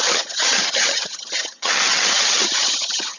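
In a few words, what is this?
packaging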